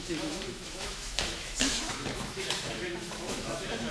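Indistinct talking echoing in a large sports hall, with two short sharp knocks about one and a half seconds in.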